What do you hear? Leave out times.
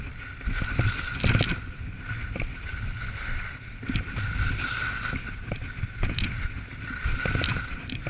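Wind rushing over an action camera's microphone during a fast ski run, with the scrape and swish of edges on packed snow. A few sharp knocks cut through.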